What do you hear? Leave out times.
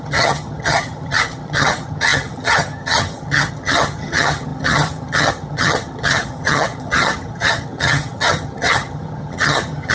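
Green papaya skin being scraped off with a homemade scraper cut from an empty coconut cream can.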